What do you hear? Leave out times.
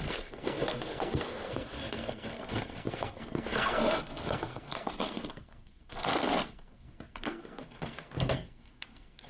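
Cardboard slime-kit box being opened and its white inner tray handled: packaging rustling and crinkling.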